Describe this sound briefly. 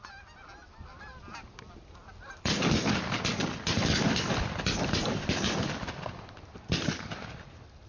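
A flock of geese honking steadily overhead.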